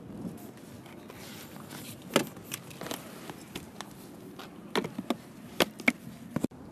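A run of sharp clicks and knocks at irregular intervals through the middle and later part, over a low steady background rumble.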